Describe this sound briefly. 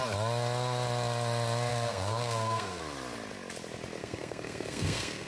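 Stihl MS 382 two-stroke chainsaw cutting through a tree trunk.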